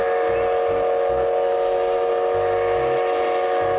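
Steam locomotive's whistle blowing one long, steady blast, several notes sounding together.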